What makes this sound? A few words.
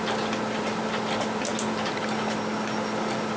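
ticking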